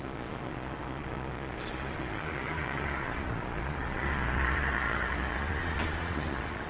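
A steady low rumble with a hiss, like a recording of passing traffic or a train, played back from a small handheld device. It starts abruptly, and the hiss swells about halfway through.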